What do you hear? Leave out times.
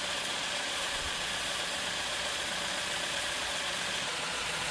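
Small electric air compressor feeding a Lego pneumatic crane, running steadily to keep up pressure while the crane cycles.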